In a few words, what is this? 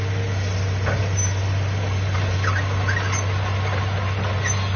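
excavator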